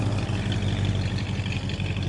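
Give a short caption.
AMC Javelin driving slowly past.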